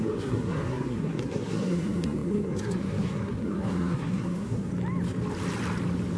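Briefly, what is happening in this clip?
Outdoor shoreline ambience: wind gusting on the microphone over a steady low engine drone.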